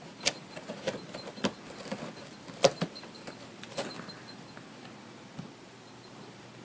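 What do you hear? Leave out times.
A cat clawing a carpeted cat-tree post.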